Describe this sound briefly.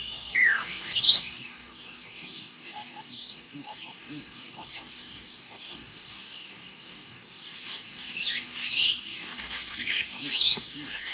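Songbirds chirping and calling, many short chirps and whistles from several birds over a steady high-pitched background tone.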